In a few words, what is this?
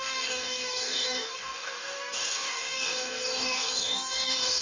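motor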